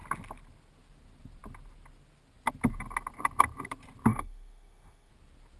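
A released bass splashes into the water with a brief flurry right at the start. About three seconds in, a canoe paddle clatters and knocks several times against the canoe's hull, sharp hollow knocks with a short ring, the last and one of the loudest coming a little after four seconds.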